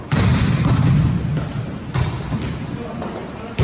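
Volleyball hits ringing in a gym, with players' voices: a sharp hit about a third of a second in, a few lighter hits over the next two seconds, and a loud hit just before the end.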